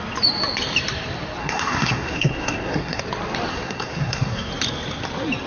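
Badminton rally: rackets striking the shuttlecock in a series of sharp cracks at irregular intervals, with sneakers squeaking briefly on the wooden court floor several times.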